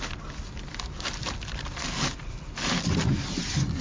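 A paper bag of concrete mix scraping and rustling across a plastic wheelbarrow tray as it is gripped and hauled out, with a louder scrape about three seconds in.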